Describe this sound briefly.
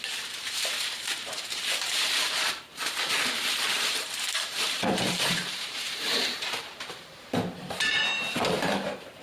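Bubble wrap and plastic packing crinkling and rustling as parts are unwrapped and pulled from a cardboard box, with scattered knocks and clinks of small metal parts and hardware being set down.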